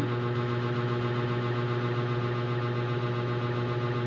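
Steady low electrical hum with faint higher steady tones above it, unchanging throughout.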